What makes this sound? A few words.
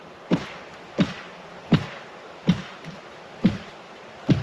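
ice chopping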